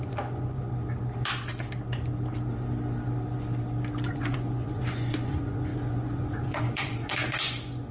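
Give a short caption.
Sharp clicks and crinkling crackles of a thin plastic water bottle being handled and drunk from, in clusters, over a steady low hum.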